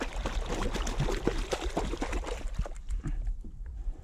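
A hand splashing and swishing in lake water at the side of a paddleboard, rinsing off after handling a fish. The splashing dies away about three seconds in.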